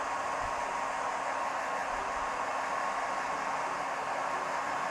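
A 2000-watt hair dryer running steadily on its hottest setting: an even rush of blown air with a constant faint whine.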